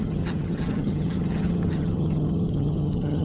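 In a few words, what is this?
chewing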